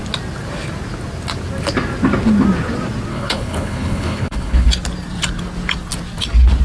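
Close-up eating sounds of someone chewing crispy fried cow intestine and raw cucumber: scattered crisp clicks and mouth smacks. Two dull low thumps come about four and a half and six and a half seconds in.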